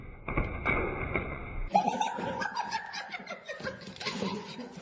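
A few soft knocks and scuffles, then, from about two seconds in, a person laughing in short breathy bursts.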